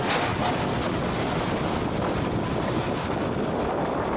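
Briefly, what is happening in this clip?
Vintage Dennis fire engine running steadily as it drives slowly, a continuous mechanical clatter with a few short sharp clicks.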